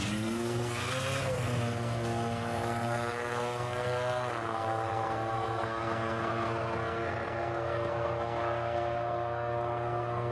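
Buick Regal drag cars launching and accelerating hard down a drag strip. The engine pitch climbs, drops back at upshifts about one and four seconds in, then holds nearly steady as the cars run on toward the finish.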